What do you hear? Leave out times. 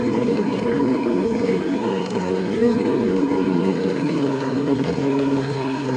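Small outboard motor running at a steady pace, driving a fishing boat across a lake, with water noise along the hull.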